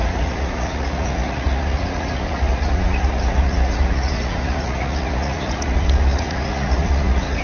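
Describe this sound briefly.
Aquarium running: steady trickling, bubbling water with a low, steady hum underneath.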